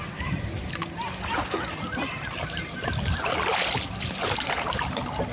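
Water lapping and sloshing against the hull of a small boat, with a louder splash about three and a half seconds in.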